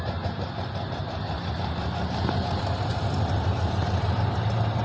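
GE diesel-electric locomotive GEA 4524 running under power as it pulls a passenger train out of a station, with the coaches rolling past; a steady low drone that grows a little louder toward the end.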